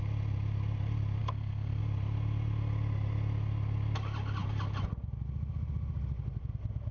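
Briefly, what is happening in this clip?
Cruiser motorcycle engine idling steadily.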